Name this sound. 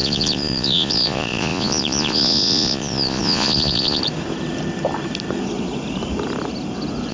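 bird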